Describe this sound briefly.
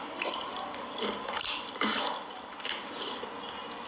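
Close-up eating sounds: chewing with loud, wet lip-smacking and irregular sharp clicks, with small clatters of a container and cup.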